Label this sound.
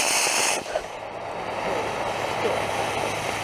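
rocket motor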